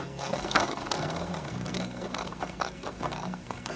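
Scissors snipping through a sheet of paper, with light paper rustling. The sharpest snips come in the first second, softer cutting after.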